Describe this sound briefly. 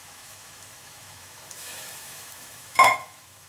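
Wheat parotta deep-frying in a kadai of hot oil, a steady sizzle throughout, broken by several sharp knocks against the pans.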